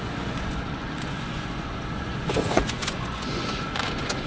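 Boat motor running at idle, a steady low rumble with a faint thin whine, and a couple of light knocks about two and a half seconds in as the boats are handled alongside each other.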